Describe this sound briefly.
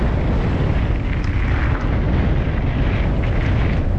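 Mountain bike descending fast on a gravel trail, heard through a helmet camera: a steady roar of wind and rolling tyres, with frequent short knocks and rattles as the bike runs over the stony surface.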